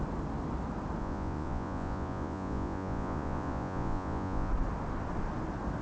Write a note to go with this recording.
the city, the country & me: february 8, 2012